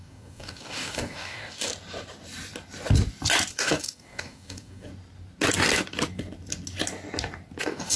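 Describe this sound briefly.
Cardboard product box being handled and opened.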